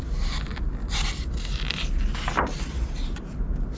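A page of a hardcover picture book turned by hand: paper rustling and sliding in several short strokes.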